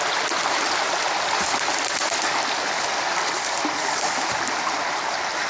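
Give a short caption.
A hatchet striking wood.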